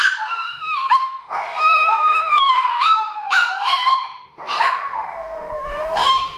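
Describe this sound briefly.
Chihuahua barking and howling: a run of high-pitched, drawn-out yips and howls with pitch that bends up and down.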